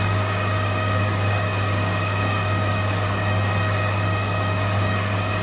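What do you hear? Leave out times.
Metal lathe running while turning an aluminium alloy spinner blank: a steady hum with several steady whining tones.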